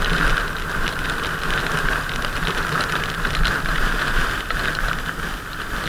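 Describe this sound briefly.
Steady noise of riding along a rain-wet street: tyres hissing on wet asphalt and rain hitting the camera housing, with scattered small ticks.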